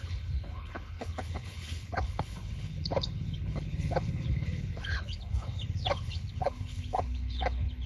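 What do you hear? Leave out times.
White Kelso chickens pecking grain from a rubber feed pan: a fast, uneven run of taps.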